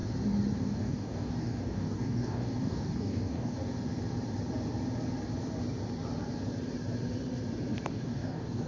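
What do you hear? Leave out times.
Steady low rumble of vehicle engines with a constant low hum and no distinct events.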